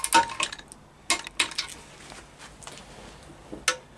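Socket wrench working the steel bolts of an engine's front gear cover. A quick run of metallic clicks comes first, then a few separate clinks, the last one near the end with a short ring.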